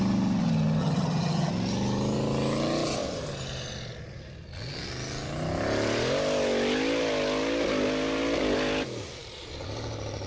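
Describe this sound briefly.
Off-road competition buggy's engine revving hard under load on a steep dirt hill climb.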